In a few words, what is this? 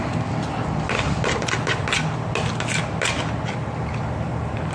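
plate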